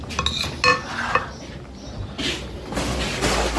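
Metal spoon clinking and scraping against a glass bowl, with one sharp clink about a second in that rings briefly. A soft, steady rustling noise follows near the end.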